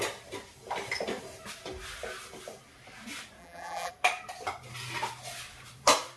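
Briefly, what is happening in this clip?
Kitchen utensils, pots and containers clinking and knocking as they are handled on the counter and stove: scattered sharp clinks at uneven intervals, a few ringing briefly like metal.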